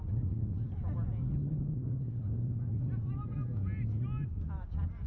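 Several short, high-pitched shouts and calls from voices across a youth lacrosse field, over a steady low rumble.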